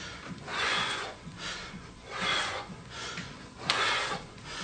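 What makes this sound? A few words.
breathing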